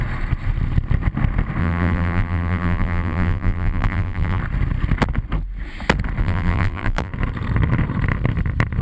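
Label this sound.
water rushing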